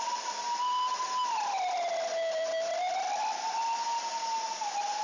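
Vacuum cleaner played as an instrument by drawing its suction through the hose at the player's mouth, giving a single loud wailing tone. It holds one pitch, then about a second in slides down and back up, and steps slightly lower near the end.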